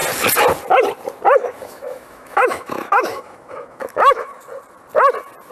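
Black Labrador search-and-rescue dog barking about eight times, roughly once a second. These are short, evenly paced barks, the bark alert that tells the handler the dog has found the hidden person.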